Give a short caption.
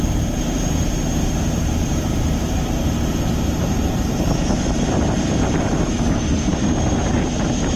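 Chao Phraya express passenger boat's diesel engine running steadily under way, heard from on board: an even low drone with a thin high whine above it.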